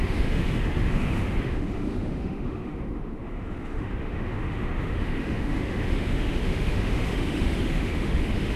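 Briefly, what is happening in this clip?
Steady wind noise on the camera's microphone from the airflow of a tandem paraglider in flight.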